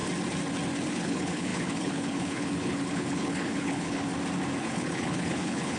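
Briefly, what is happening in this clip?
Kubota crawler combine harvester running steadily with its diesel engine and threshing machinery working, a continuous even drone.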